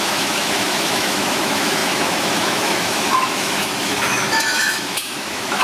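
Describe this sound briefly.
Food sizzling with a steady hiss.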